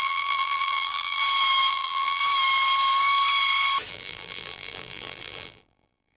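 Electric random orbit sander running on spotted gum hardwood with a steady high whine, which cuts off abruptly about four seconds in. Then a hand-held sanding stick rasps in quick back-and-forth strokes over the box joint fingers for about two seconds before stopping.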